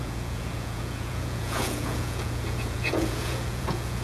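An engine running steadily at idle, a low even hum, with two faint clicks about two and three seconds in.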